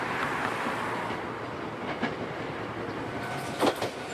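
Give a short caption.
Two-car electric trains of the Ryutetsu Nagareyama Line passing, running with a steady rumble.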